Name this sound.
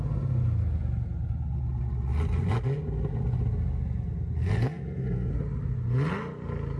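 car exhaust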